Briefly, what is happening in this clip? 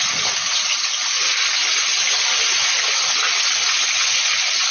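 Pieces of snakehead fish frying in hot oil in a kadai, a steady hissing sizzle.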